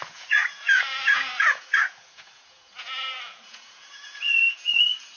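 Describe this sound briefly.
Goats bleating repeatedly.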